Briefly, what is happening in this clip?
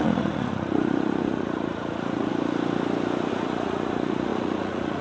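Kawasaki D-Tracker 150 SE's single-cylinder four-stroke engine under way, heard from the rider's seat. Its pitch rises under throttle and drops back at each gear change, again and again.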